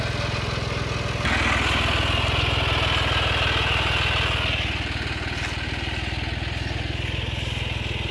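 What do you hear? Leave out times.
John Deere 5055E tractor's turbocharged three-cylinder diesel engine running steadily under load while driving a Shaktiman Tusker rotary tiller.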